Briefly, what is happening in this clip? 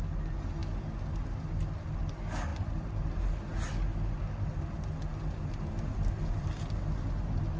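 A car being driven: a steady low rumble of engine and tyre noise on the road. A few sharp ticks come through now and then.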